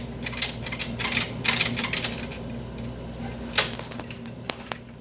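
A coin tied to dental floss being pushed into and pulled back out of a vending machine's coin mechanism: a run of small metallic clicks and rattles, with a sharper click about three and a half seconds in. A steady low hum runs underneath.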